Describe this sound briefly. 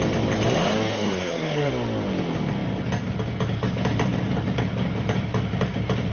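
1969 Yamaha DS6's 250 cc two-stroke twin running just after a cold start and being blipped on the throttle over and over.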